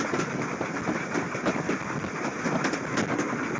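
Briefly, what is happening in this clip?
LMS 3F steam tank locomotive and its train running along the line, close up from beside the engine: a steady rush of running noise and wind with sharp wheel clicks and clacks over the rail joints.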